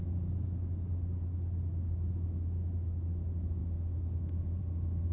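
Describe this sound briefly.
Steady low drone of a car's engine and tyres on the road, heard from inside the cabin while cruising at highway speed.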